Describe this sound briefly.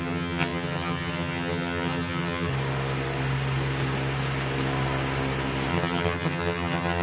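Steady electric motor hum, like a running fan, with a few faint snips and clicks of scissors cutting through a bale's plastic wrapping and straps.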